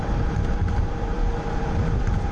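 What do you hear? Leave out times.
Baltimore Metro Subway train running at speed on surface track: a continuous rumble of wheels on rail with a steady motor hum.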